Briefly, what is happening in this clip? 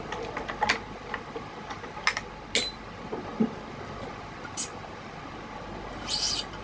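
BG66 badminton string being woven by hand across the main strings of a racket. A run of small ticks comes as it passes over and under the mains.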